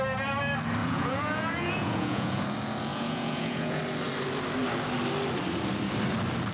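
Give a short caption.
A pack of dirt-track race cars running at speed, their engines rising and falling in pitch as the cars accelerate out of the turns and pass by. The sound is loud and continuous.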